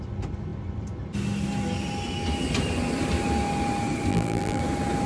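Steady rumble of cabin noise inside an airliner, with no talking. About a second in there is an abrupt cut, after which the noise is louder and a steady high whine runs on top of it.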